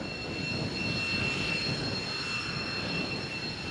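X-47B unmanned aircraft's turbofan jet engine running in low flight, a steady rushing noise with a steady high whine on top.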